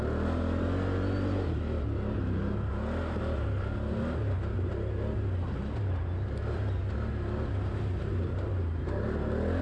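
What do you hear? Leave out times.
4x4 ATV engine running hard on a rough dirt trail, its revs rising and falling with the throttle, over a steady low drone.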